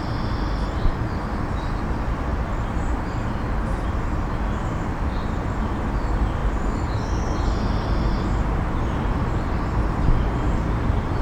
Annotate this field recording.
end of washing machine cicle - as a part of most annoying sounds - part 1.